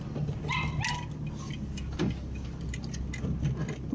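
Dogs giving excited barks and yelps, greeting their owner's arrival, over the steady low hum of a car engine idling. The loudest yelps come about half a second in.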